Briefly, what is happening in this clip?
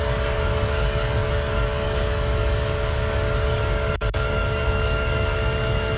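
Porsche 911 GT3 R race car's naturally aspirated flat-six heard from inside the cockpit, held flat out at high revs with its pitch climbing very slowly, over a heavy low rumble.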